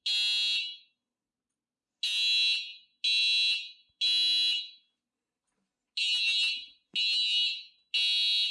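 Fire alarm horn sounding in the temporal-three (Code 3) evacuation pattern: three loud blasts about a second apart, a short pause, then three more, repeating.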